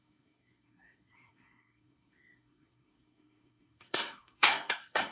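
A slingshot shot hitting a drink can on a tree stump and knocking it off: a sharp metallic hit, then three more quick clanks as the can falls and tumbles, all within about a second.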